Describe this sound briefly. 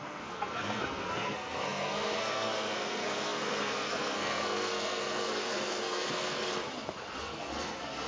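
Caterpillar wheel loader's diesel engine running.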